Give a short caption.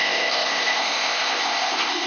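London Overground Class 378 electric multiple unit pulling away and accelerating past.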